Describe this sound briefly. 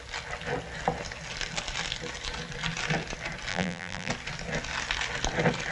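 Wood fire crackling and hissing under a clay pot.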